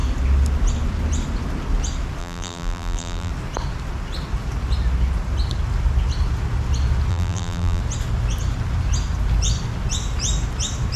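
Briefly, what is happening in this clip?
Steady rain falling.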